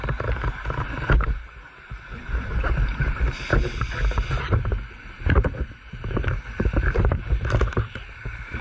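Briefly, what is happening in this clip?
Scuba regulator breathing heard underwater.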